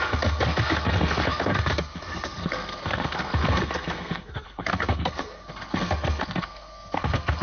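Computer keyboard typing: rapid, irregular clicks and knocks, with two short pauses, one about halfway through and one near the end.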